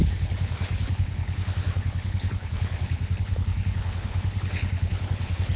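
A small vehicle engine idling steadily, a low, even pulsing throb.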